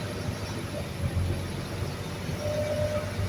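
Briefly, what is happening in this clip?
A river ferry's engine running steadily under way: a constant low rumble under an even rushing noise of the boat moving through the water.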